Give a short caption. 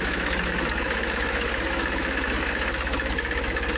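Diesel tractor engines running steadily as one tractor tows a Swaraj 744 stuck in mud out on a tow rope.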